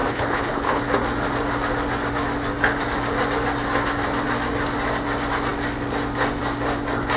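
Boar-bristle shaving brush lathering a stubbled face: faint, quick scratchy rubbing strokes, over a steady low hum.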